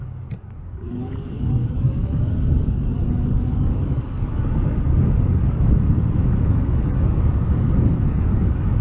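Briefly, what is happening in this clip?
YUME X7 electric scooter ridden along a street: a steady rush of wind on the microphone and tyre noise.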